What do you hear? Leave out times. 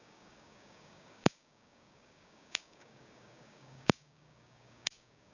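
Sharp taps of a finger on a computer screen.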